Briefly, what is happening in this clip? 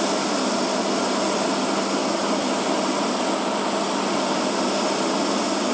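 Jet aircraft turbine running on an airfield ramp: a steady high whine over a broad roar.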